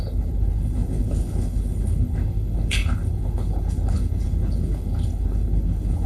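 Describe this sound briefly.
Eating by hand: quiet chewing with a few short, sharp mouth smacks or clicks, about three standing out, over a steady low hum.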